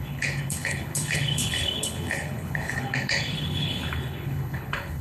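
Kitchen knife chopping garlic cloves on a wooden cutting board: a dozen or so sharp, irregular taps of the blade striking the board.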